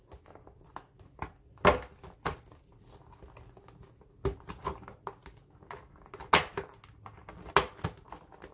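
Clear plastic planner cover being worked onto the metal discs of a disc-bound Happy Planner: a handful of sharp plastic clicks, one every second or two, with crinkling of the plastic sheet between them.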